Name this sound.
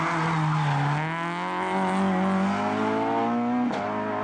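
rally car engine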